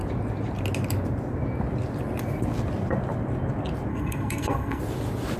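Two cats crunching dry kibble off a tiled floor: scattered small crunches and clicks, the sharpest about four and a half seconds in, over a steady low hum.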